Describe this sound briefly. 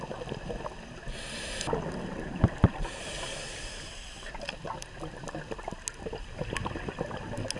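Scuba diver's breathing heard underwater: short hissing inhalations through the regulator a few times, with bubbling exhalations between them.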